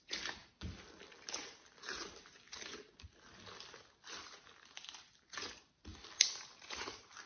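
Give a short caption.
Glossy slime being folded, squeezed and stretched by hand together with foam beads and clay: wet sticky squishing with irregular sharp pops and crackles.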